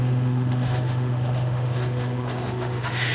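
Pen writing on spiral-notebook paper: faint, irregular scratching strokes as a short heading is written, stopping about three seconds in.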